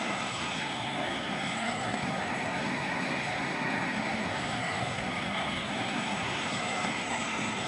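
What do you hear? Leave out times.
Small military helicopter running on the ground at idle with its main rotor turning but not lifting off: a steady high turbine whine over the even rush of the rotor.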